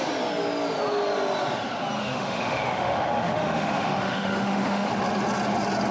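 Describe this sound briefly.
Mustang drag car's engine during a burnout: running at steady revs.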